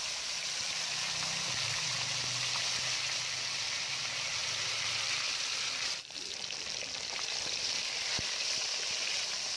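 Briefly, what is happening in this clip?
A masala-coated whole fish deep-frying in hot oil in an aluminium pan, just lowered into the well-heated oil.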